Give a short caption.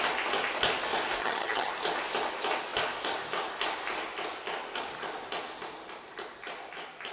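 Concert audience applauding.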